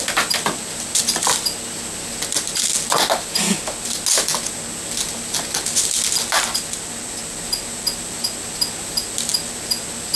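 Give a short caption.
A kitten scampering and pouncing on a laminate floor while batting at a toy on a stick: irregular light taps and clicks.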